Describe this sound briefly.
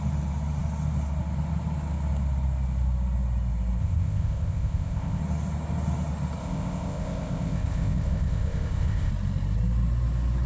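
Mustang MTL325 compact track loader's diesel engine running steadily under load while it pushes dirt.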